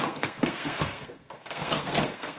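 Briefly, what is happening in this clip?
Cardboard shipping box being opened by hand.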